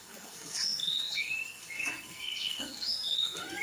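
Kittens and their mother cat: faint, short, high-pitched squeaks and mews come every half second or so. A longer meow that bends up and down starts near the end.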